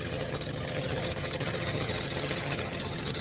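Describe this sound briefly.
Supercharged V8 Pro Mod drag car engines running loudly.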